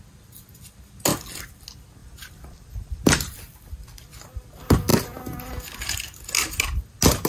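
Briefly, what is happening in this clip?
Split firewood pieces tossed onto dry ground by the woodpile, landing with sharp wooden knocks.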